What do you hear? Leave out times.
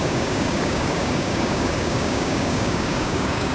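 Steady rush of a fast river running over rapids.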